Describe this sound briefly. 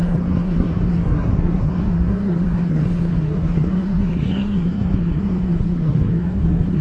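Steady low mechanical hum under an even wash of background noise, with a few faint ticks.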